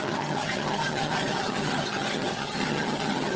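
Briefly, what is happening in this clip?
Fruit elevator conveyor running steadily, carrying Williams pears up out of the hopper, with a constant clatter of pears knocking against the slats and each other over the machine's motor noise.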